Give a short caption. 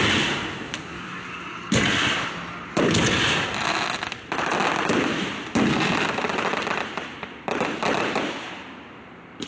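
Aerial fireworks shells bursting overhead.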